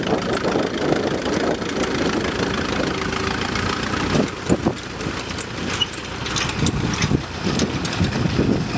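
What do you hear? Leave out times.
Allis-Chalmers Model C tractor engine running steadily while pulling a two-furrow plough.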